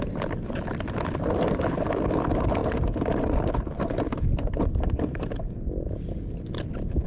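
Irregular clattering knocks over steady wind and water noise.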